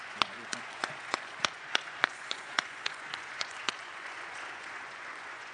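Audience applauding, with one person's sharp hand claps close to the microphone standing out, about three a second, until about three and a half seconds in; then the general applause carries on alone.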